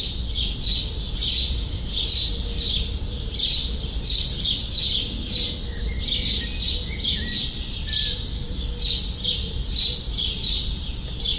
Berlin Bürknerstr., backyard window - early morning ambience
atmoshere in backyard, early morning
(Sony PCM D50, Primo EM172)
Berlin, Germany, 20 May 2019, 05:15